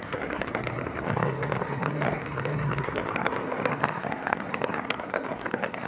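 Summer rain falling, with many sharp, irregular drop hits close by over a steady hiss.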